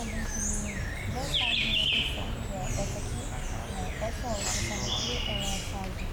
Soundscapes > Nature
AMBBird-ZH6 Paricatuba, nature, park, historic, birds singing, bem te vi, relics, tourist guide, walla, reverb, portuguese FILI URPRU
Ambiência. Pássaros, natureza, parque, histórico, canto, bem-te-vi, guia turístico, vozerio, reverberação, português brasileiro. Gravado em Paricatuba, Amazonas, Amazônia, Brasil. Gravação parte da Sonoteca Uirapuru. Em stereo, gravado com Zoom H6. // Sonoteca Uirapuru Ao utilizar o arquivo, fazer referência à Sonoteca Uirapuru Autora: Beatriz Filizola Ano: 2025 Apoio: UFF, CNPq. -- Ambience. Birds, nature, park, historic, birds singing, bem te vi, relics, tourist guide, walla, reverb, portuguese recorded at the Ruins of Paricatuba, Amazonas. Recorded at Paricatuba Amazonas, Amazônia, Brazil. This recording is part of Sonoteca Uirapuru. Stereo, recorded with the Zoom H6. // Sonoteca Uirapuru When using this file, make sure to reference Sonoteca Uirapuru Author: Beatriz Filizola Year: 2025 This project is supported by UFF and CNPq.
amazon, amazonas, ambience, bem-te-vi, birds, birdsong, brasil, brazil, field-recording, guide, nature, portuguese, soundscape, sound-studies, touristic, trees, walla